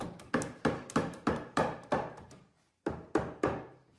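A run of sharp knocks, about three a second with a short pause past the middle, as the plywood shear web is tapped down into the notches of the table's leg assembly during a dry fit.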